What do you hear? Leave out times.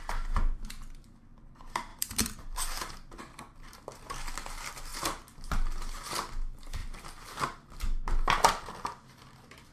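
Hockey card pack wrappers being torn open and crinkled, with cards handled and shuffled: irregular rustling and crackling with sharp little clicks, coming and going in short spells.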